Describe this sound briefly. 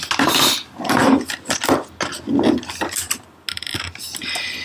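Cardboard camera box being handled: the inner box slid out of its sleeve, turned over and its lid lifted off, with irregular scraping and rubbing and a few sharp knocks.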